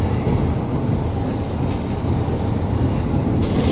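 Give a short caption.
Ride inside a Scania articulated city bus under way: steady engine and road noise, with occasional short rattles and clicks from the body.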